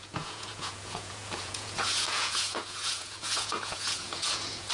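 Hands working pizza dough on a metal baking tray: rubbing and patting, with scattered light knocks and one sharper knock near the end.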